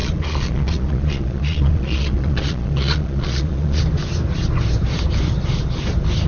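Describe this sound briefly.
Paintbrush strokes on a paper plate: a faint, steady run of quick brushing strokes as paint is spread over the plate.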